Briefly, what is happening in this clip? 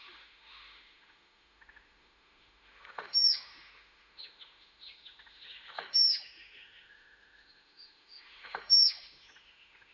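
Male musk duck display.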